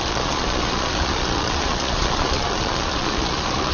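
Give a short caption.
Heavy rain falling steadily: an even, unbroken hiss with fine scattered drop ticks over it.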